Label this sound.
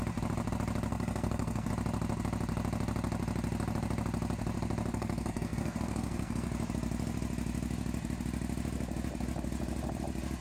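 motorcycle engine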